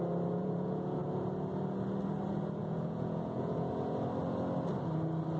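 Turbocharged 2.3-litre inline five-cylinder engine of a 1995 Volvo 850 T-5R under full throttle, heard from inside the cabin, its pitch rising steadily as the revs climb. The turbo is building about 12 to 15 psi of boost with a newly replaced bypass valve.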